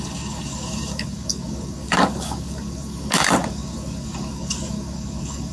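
Two short, sharp clicks over a low steady room hum as a bottle of Maybelline Fit Me liquid foundation is handled: one about two seconds in, then a louder quick double click about a second later.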